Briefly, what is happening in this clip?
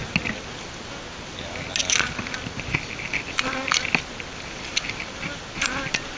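Honeybees buzzing around an open hive, broken by sharp clicks and scrapes as a metal hive tool pries at the wooden frames.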